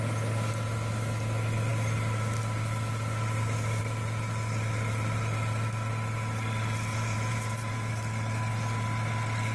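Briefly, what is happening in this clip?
John Deere 630 combine harvester running steadily under load while cutting and threshing grain, its 95 hp Perkins diesel engine giving a strong steady low drone, with a few thin steady higher tones and machinery noise over it.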